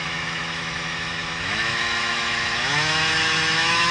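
Ford 8.8 differential's pinion spun by a power tool on its yoke, with the microphone pressed to the housing: a whine of several tones that steps up in pitch twice, about one and a half seconds in and again about three seconds in, getting louder after the second step. The whine comes from a cooked (failed) outer pinion bearing, the noise the vehicle made going down the road.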